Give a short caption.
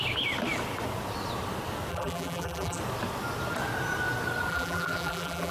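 Metal chainsaw chain links clicking and rattling as they are handled and fitted, several sharp clicks spread out with gaps between them. Birds chirp in the background.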